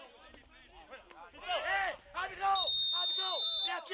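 Men's voices calling out on the pitch, then one long referee's whistle blast lasting about a second, near the end, stopping play for a foul.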